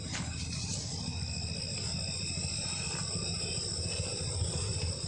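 Crickets and other night insects chirping in steady, high, continuous tones over a low rumble.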